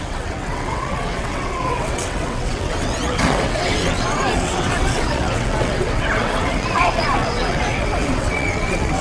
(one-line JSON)
{"title": "Fun at Barton Springs, Austin, Texas - Fun at Barton Springs", "date": "2012-05-20 14:37:00", "description": "Fun with friends at Barton Springs in Zilker Park. Carefree people, swimming, diving board, distant drumming, laughter, families, splashing water.\nChurch Audio CA-14 omnis with binaural headset > Tascam DR100 MK-2", "latitude": "30.26", "longitude": "-97.77", "altitude": "145", "timezone": "America/Chicago"}